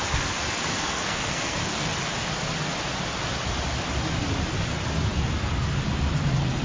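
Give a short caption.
Steady hiss of rushing, falling water from garden cascades.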